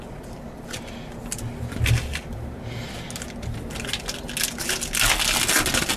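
A few light clicks of trading cards being handled, then a foil card pack torn open, its wrapper crinkling loudly as the cards are pulled out, most intense about five and a half seconds in.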